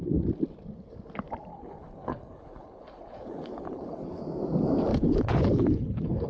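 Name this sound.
ocean waves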